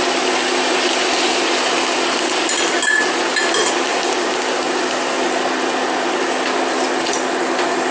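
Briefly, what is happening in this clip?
Pork and vegetables in gochujang sauce sizzling gently in a frying pan.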